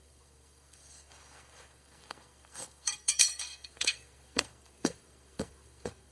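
A handful of metal tent stakes clinking together. A jumble of clinks comes about three seconds in, then a sharp clink roughly twice a second, in time with walking.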